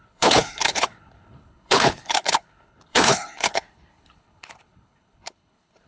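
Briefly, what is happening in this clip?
Rock Island All Gen 12 pump-action 12-gauge shotgun firing 3-inch, 1½-ounce slugs.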